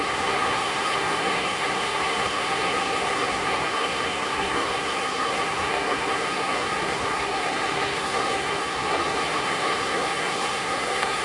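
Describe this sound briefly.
Pressure washer running steadily, its pump motor humming with a few fixed whining tones over the hiss of the water jet rinsing foam off a car.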